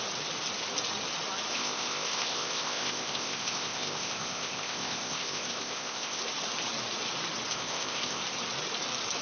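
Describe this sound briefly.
Steady rain sound: an even hiss with faint scattered ticks of drops.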